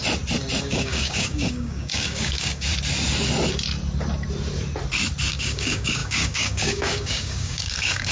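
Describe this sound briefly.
Aerosol spray-paint can hissing in many quick short bursts.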